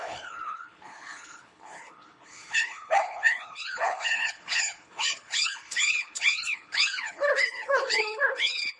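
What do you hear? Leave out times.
Very young European Doberman puppies whimpering and crying.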